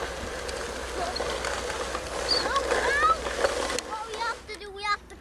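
Sand hissing and scraping as a plastic toy bulldozer's blade is pushed through it, stopping suddenly about four seconds in. Children's voices follow near the end.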